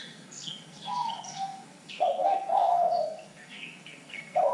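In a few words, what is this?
dove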